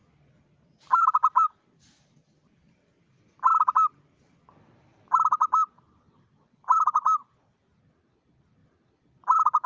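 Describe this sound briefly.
Zebra dove (perkutut) cooing.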